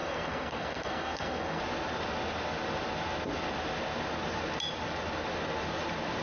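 Kitchenware clinking: a few light clicks, then a knock about three seconds in and a sharp, ringing clink of glass or china about four and a half seconds in, over a steady background hum.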